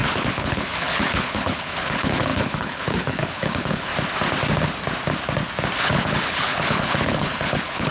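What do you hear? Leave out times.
A fireworks barrage: a dense, continuous string of bangs and crackling explosions with no pause, so thick that it runs together like heavy rain.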